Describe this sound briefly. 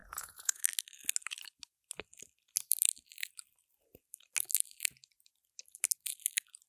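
Close, wet mouth sounds on the silicone ear of a binaural microphone: lips and tongue smacking, sucking and clicking in irregular clusters with short pauses.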